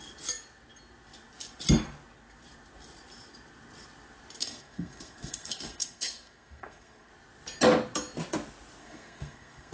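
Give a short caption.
Irregular metallic clinks and knocks of a blade and a rabbit carcass being handled on a stainless-steel sink drainer during skinning, with a few much louder knocks among them.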